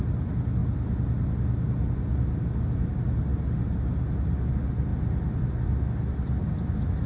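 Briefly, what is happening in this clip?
Inside a semi-truck's cab cruising at highway speed: a steady, low engine drone mixed with road and tyre noise.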